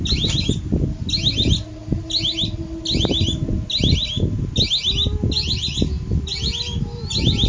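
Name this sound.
whistle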